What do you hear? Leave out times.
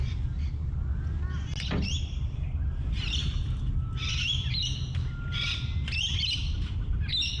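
Birds calling.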